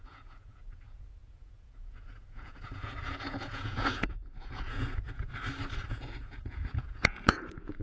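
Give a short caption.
Arcair air carbon arc gouging gun cutting into a rusted, seized steel pin.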